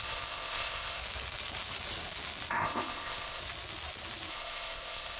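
Food sizzling steadily on a hot steel fire-plate griddle, with a single sharp knock about two and a half seconds in.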